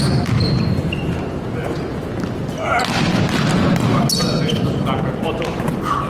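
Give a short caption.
Volleyballs being struck and passed by hand: a string of sharp slaps, several in quick succession.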